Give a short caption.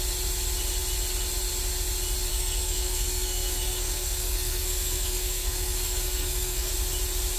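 Haas VF0 vertical machining center spindle running steadily at 2,000 RPM with no load, a constant hum with a steady tone over a soft hiss.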